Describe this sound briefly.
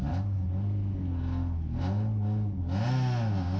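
Renault Clio 1.8's four-cylinder engine idling steadily, heard from inside the cabin.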